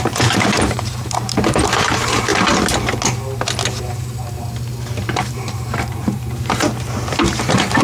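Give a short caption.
Close handling noise: fabric rubbing and knocking at the microphone, with scattered clicks and light clatter of metal plumbing parts being worked under a bathroom sink.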